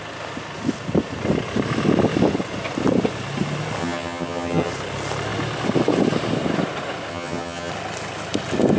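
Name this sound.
4x4 engine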